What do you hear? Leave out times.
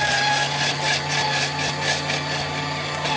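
VEVOR 250 W electric cheese grater (salad shooter) running at its single speed, its motor humming steadily while the spinning shredder drum grates cucumber with a rasping scrape.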